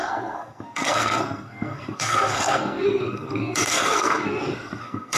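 Cooking sounds from a steel kadai of spinach gravy with paneer on a gas stove: four short, sudden noisy bursts, each dying away within about a second, with the clatter of metal cookware.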